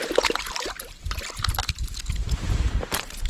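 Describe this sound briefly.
River water splashing and sloshing irregularly as a hooked trout is brought in and landed.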